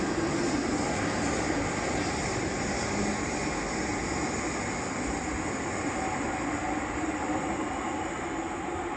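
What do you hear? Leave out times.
Barcelona Metro Line 1 train of the 4000 series departing a station platform.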